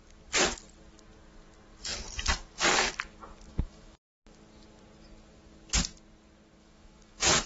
Sound effects > Objects / House appliances
sounds of watermelon meat being cut or stabbed with a knife. can work for as a bass or used for punching or kicking characters.
cut, stab, cutting, watermelon, kitchen, knife, food, slicing, slice